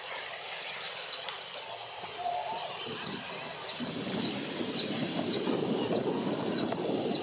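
A bird repeating a short, high, downward-sliding chirp about twice a second, over a steady high hiss; a low rumble comes in about halfway through.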